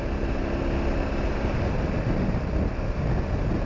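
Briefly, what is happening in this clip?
BMW R 1200 GS motorcycle riding at road speed: the steady drone of its flat-twin engine under heavy wind rush on the microphone. The engine's note stands out more clearly at times.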